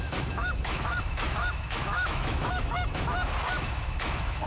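Goose honks repeated about twice a second, sometimes overlapping, over a steady low rumble.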